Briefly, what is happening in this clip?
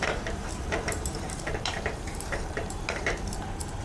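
A spatula stirring thick tomato-and-corn masala gravy in a non-stick pot, with soft squelching and scattered light clicks and scrapes against the pot, over a steady low hum.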